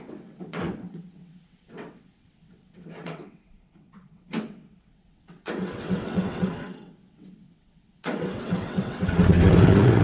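Craftsman riding lawn mower being started: a few short, sharp sounds, then a brief burst of starter cranking about five and a half seconds in, then more cranking near the end until the engine catches and runs, cut off suddenly. It is the mower's first start on its new battery.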